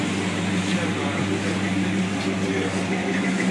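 Chevrolet Chevelle's engine idling steadily with an even low hum.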